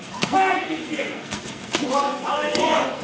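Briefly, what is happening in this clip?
A man's voice talking in short phrases, with a few short knocks in the background.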